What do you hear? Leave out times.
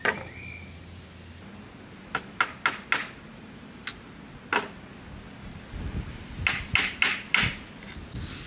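Small wooden-handled hammer tapping small brass nails into a white board, in quick clusters of two to four sharp taps, about fifteen in all.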